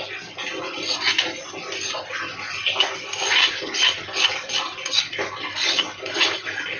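Ground shallot-and-garlic spice paste being scraped out of a stone mortar (cobek) into a pot: a run of irregular scraping strokes and knocks against the stone, getting sharper and louder about halfway through.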